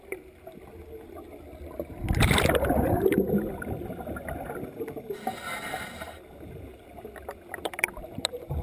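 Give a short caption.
Scuba diver breathing through a regulator.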